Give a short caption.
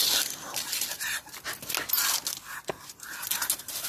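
Patterdale terrier cross panting and scuffling about on its lead, with scraping noises and a few sharp clicks, as it hunts along wooden decking on the scent of a rat.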